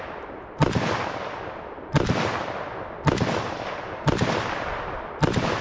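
Romanian SAR2 AK74 rifle in 5.45x39 firing slow, aimed single shots: five in a row, about a second apart, each report echoing and fading away before the next.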